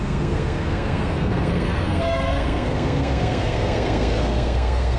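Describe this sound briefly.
Road traffic heard from a bicycle: a steady rumble of passing motor vehicles' engines and tyres.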